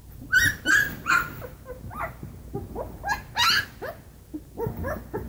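Eleven-day-old Newfoundland puppies whimpering and squealing: a run of short, high-pitched cries bending up and down in pitch over the first four seconds, then fainter brief squeaks near the end, as the pups seek their mother to nurse.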